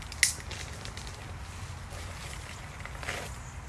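A pepper plant being pulled up out of garden soil by its roots: a sharp snap about half a second in and a fainter rustle a few seconds later, over a low steady rumble.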